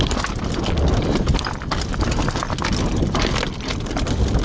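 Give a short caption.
Downhill mountain bike clattering over loose rocky scree at speed: tyres crunching on stones, the chain and frame rattling with many sharp knocks, and wind buffeting the microphone.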